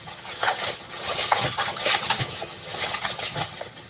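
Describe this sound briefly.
Rustling and light knocks of things being handled in a cloth bag, as a wallet is packed away.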